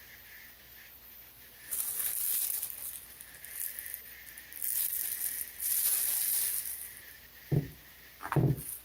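Plastic glove crinkling and rustling in two stretches as a hand moves over the table, then two dull thumps close together near the end.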